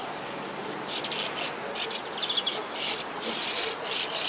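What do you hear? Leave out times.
Sand martins at their burrow colony giving dry, rasping twittering calls in short buzzy bursts.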